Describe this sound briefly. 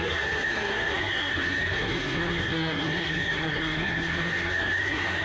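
A Honda CBR250RR's 249 cc inline-four racing engine running hard at high revs, heard from a camera mounted on the bike.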